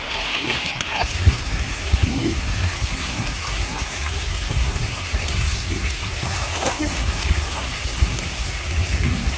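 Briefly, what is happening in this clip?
A shallow stream running and trickling, with a few light knocks.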